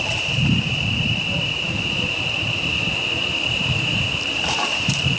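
Steady high-pitched trilling of insects, with a couple of brief crackles of brush and twigs as a bull moose browses willow branches, near the start and about four and a half seconds in. A low, uneven rumble of wind on the microphone runs underneath.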